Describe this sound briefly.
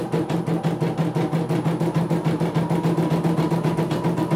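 CNY E900 computerized embroidery machine running an embroidery design: a fast, even ticking of needle strokes over the steady hum of its motor.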